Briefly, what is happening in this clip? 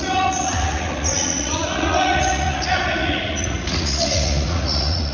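Futsal ball being kicked and bouncing on a wooden sports-hall floor: repeated short sharp impacts at irregular intervals, with players calling out, all echoing in the large hall.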